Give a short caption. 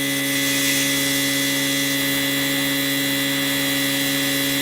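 Airbrush compressor motor running with a steady hum.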